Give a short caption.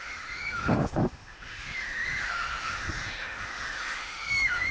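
White stork chicks begging on the nest, a continuous clamour of chattering, honking calls. Irregular low rumbling bumps come and go under the calls.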